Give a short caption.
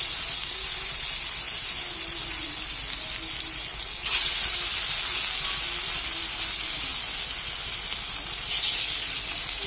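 Lentil fritters sizzling in hot oil in a pan, a steady hiss that swells now and then.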